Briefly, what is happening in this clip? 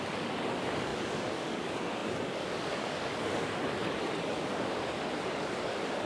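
Steady rush of a small stream running over rocks and through a riffle.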